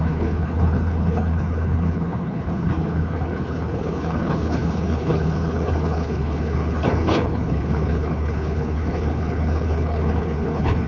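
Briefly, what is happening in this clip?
Tata Hitachi 200 hydraulic excavator's diesel engine running steadily under digging load. Its bucket knocks and clanks in rock and soil.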